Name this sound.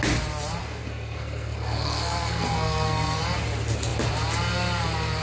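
engine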